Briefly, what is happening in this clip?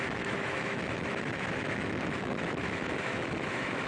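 Open-cockpit Ariel Atom driving at speed: a steady engine drone under heavy wind rush buffeting the microphone.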